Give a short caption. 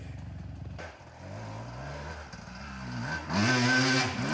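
Dirt bike engine under hard load climbing a steep dirt hill, revved in repeated surges that rise and fall in pitch.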